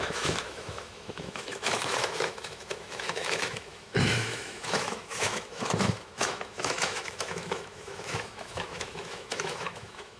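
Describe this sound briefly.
Handling and rummaging noise: irregular knocks, clicks and rustles as things are moved about, with a few louder knocks scattered through.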